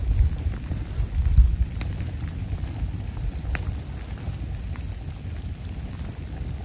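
Steady rain falling in a forest as an even hiss, with scattered sharp ticks of drops. A couple of low thumps come in the first two seconds.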